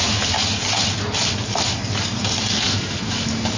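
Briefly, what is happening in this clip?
Wooden spatula stirring and scraping a thick, damp crushed-chocolate-biscuit mixture in a plastic bowl, with irregular light taps and scrapes against the bowl.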